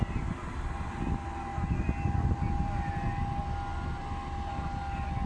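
Diesel engine of a CAT single-drum roller compactor running as the machine drives across the stockpile base, a steady low rumble with a thin steady whine that comes in about a second in.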